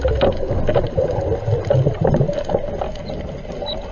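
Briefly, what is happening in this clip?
Muffled underwater ambience: a low wash of moving water with scattered sharp clicks and a few short gurgles.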